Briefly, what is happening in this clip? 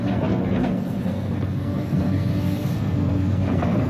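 Cat hydraulic crawler excavator's diesel engine running steadily.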